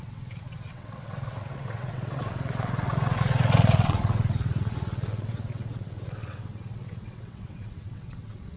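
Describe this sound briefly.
A motor vehicle passing by.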